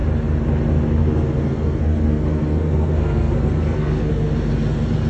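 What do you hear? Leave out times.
A steady, loud low motor hum with several pitched lines, running unchanged throughout, with faint voices behind it.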